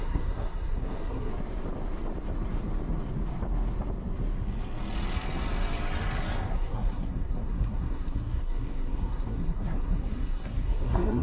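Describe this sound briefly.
Tesla Model 3 Performance heard from inside its cabin at track speed: steady road, tyre and wind noise with the electric motor's whine gliding in pitch.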